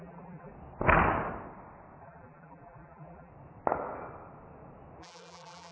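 Two shots from a Cleaver Pro flatband slingshot, about three seconds apart: each a sharp crack of the bands snapping forward on release, fading over about half a second. The first is louder.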